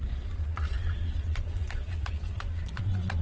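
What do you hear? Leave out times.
Kitchen knife scoring a tray of soft sweet into pieces.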